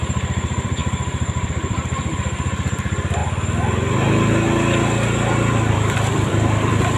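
Motorcycle engine running while being ridden over a rough dirt road, heard from on board; it gets louder about three and a half seconds in.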